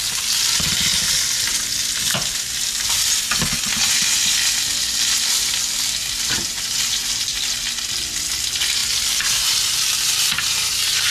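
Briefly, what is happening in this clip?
Marinated yellowjack fillet searing in hot olive oil in a pan: a steady sizzle, with a few knocks scattered through it.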